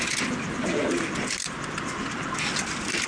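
A small spatula smoothing soft epoxy and microballoon filler around a wooden spinner ring on a foam plug: three soft scraping strokes, about one every second and a half. Faint low cooing calls sound in the background.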